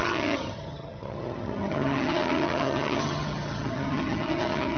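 Polaris RZR XP side-by-side's engine revving up and falling back, about twice.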